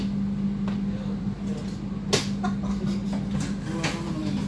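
Inside a moving passenger train carriage: a steady low hum with scattered knocks and clatters from the carriage, the loudest a sharp knock about two seconds in. Faint voices underneath.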